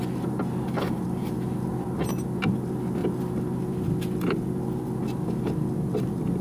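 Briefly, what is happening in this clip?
Scattered metal clinks and knocks of hand tools working on the rotted rear-axle hardware of a Chevy Tracker, over a steady low hum.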